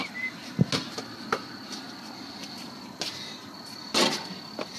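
A basketball bouncing on pavement: about six sharp thuds at uneven intervals, the loudest about a third of half a second in, over a faint steady high tone.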